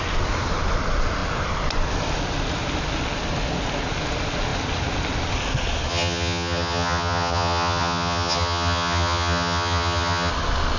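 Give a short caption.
Wind buffeting the microphone, a steady low rumble and hiss, with a few single sharp ticks.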